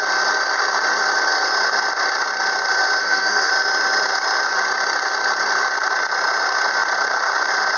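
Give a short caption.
Steady engine drone with a constant high whine and a soft regular pulse underneath, from the aircraft filming from the air.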